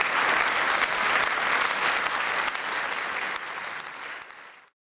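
Audience applauding, a dense, even clatter of many hands clapping that fades out near the end.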